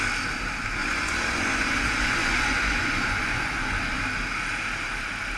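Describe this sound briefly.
Motorcycle engine running while riding over rough dirt ground.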